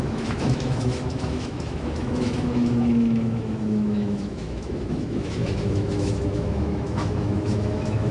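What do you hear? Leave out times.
Inside a moving ZiU-682 trolleybus: the electric traction drive hums, its pitch rising and falling as the vehicle speeds up and slows, with road noise and the body's knocks and rattles over bumps.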